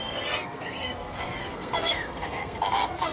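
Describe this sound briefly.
A flock of Andean flamingos calling, many short calls overlapping in a steady chatter.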